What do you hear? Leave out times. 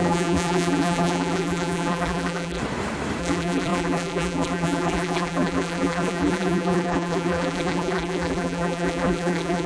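Freight cars of a long train rolling past: a steady rumble and rattle of steel wheels on rail, with repeated clicks as the wheels cross rail joints.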